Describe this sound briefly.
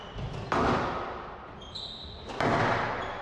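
Squash rally.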